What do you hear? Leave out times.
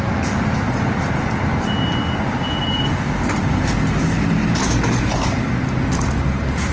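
Solaris Urbino 12 IV city bus idling at a stop.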